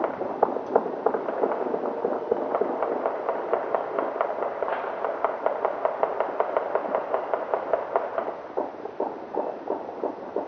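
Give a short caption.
Distant New Year's midnight bangs.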